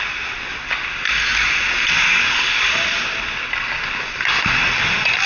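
Hockey skates scraping and carving on rink ice in a steady hiss, with a few sharp clacks of sticks and puck, the loudest about a second before the end.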